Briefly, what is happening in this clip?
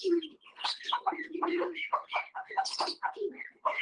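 Busy mixed birdsong from an aviary: caged budgerigars and finches chirping and chattering, with pigeons cooing and chickens clucking among them. The calls are many and short, overlapping without a pause.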